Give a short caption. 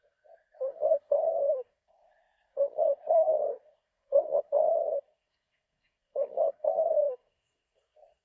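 Spotted dove (tekukur) cooing.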